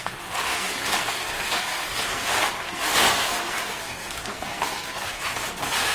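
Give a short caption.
Irregular rustling and scratching as a Vizsla puppy wriggles on a fur blanket and mouths its ball and rope toy, rising and falling with its movements, with no barking.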